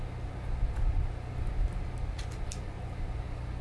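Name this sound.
fan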